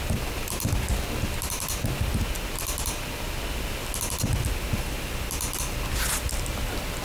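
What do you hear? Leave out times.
Computer keyboard typing in short, irregular bursts of keystrokes.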